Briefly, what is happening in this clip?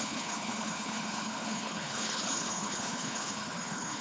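Scale radio-controlled model helicopter flying, a steady high-pitched whine over the rotor noise.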